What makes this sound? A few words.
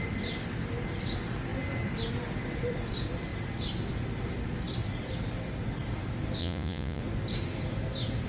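chirp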